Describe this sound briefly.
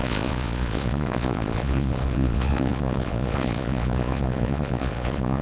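Train rolling along with a steady low rumble, its steel wheels clicking irregularly over rail joints.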